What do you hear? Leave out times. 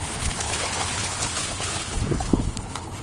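Dogs wading and splashing through shallow water, a steady trickling slosh with small splashes.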